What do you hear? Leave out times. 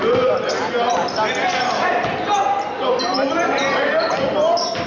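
A basketball dribbling on a gym court amid crowd chatter and shouting, echoing in a large hall.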